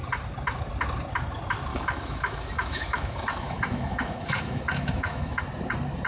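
Truck cab's turn-signal flasher clicking evenly, about three clicks a second, over the low, steady run of the truck's engine.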